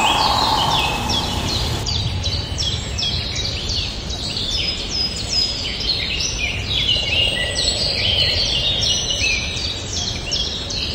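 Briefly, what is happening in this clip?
Birds chirping steadily in the background: many short, high chirps overlapping.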